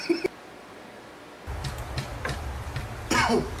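A man coughing and laughing, stifled behind his hand just after a sip of water, with one sharp burst at the very start. About halfway through, a low steady hum sets in, with short voice sounds over it.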